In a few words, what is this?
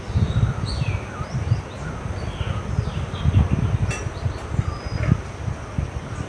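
birds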